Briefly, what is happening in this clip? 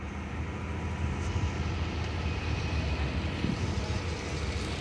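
Small harbour ferry's engine running, heard on deck as a steady low rumble.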